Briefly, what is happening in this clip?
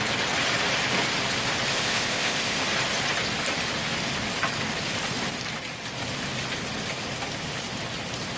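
Hailstorm downpour of rain and hail pelting parked cars and pavement: a dense, steady hiss that gradually eases.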